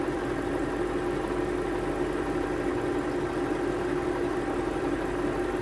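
BMW 7 Series (E66) engine idling with the air conditioning running on high, a steady even hum, while refrigerant flows from a charging can through the hose into the low-pressure port.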